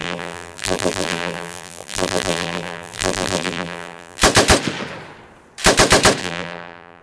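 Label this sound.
machine gun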